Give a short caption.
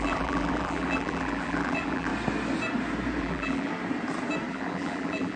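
Fetal heart monitor (CTG) playing the baby's heartbeat through its Doppler speaker.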